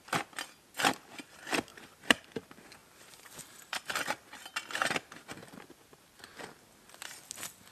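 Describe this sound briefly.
A high-carbon steel folding entrenching tool digging into dry, gritty forest soil: irregular chops and scrapes of the blade.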